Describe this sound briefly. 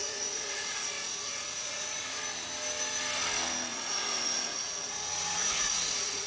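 Blade 400 3D electric RC helicopter in flight: a steady high-pitched whine from its motor and rotor drive, with rotor-blade whooshing that swells and fades as it flies low past and climbs away.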